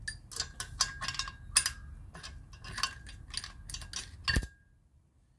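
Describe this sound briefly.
Small steel valve-train parts (spring washers, caps and keepers) clicking and clinking as they are picked out of a Toyota 2AR-FE cylinder head with a metal tool. The clicks come irregularly, some with a short high ring.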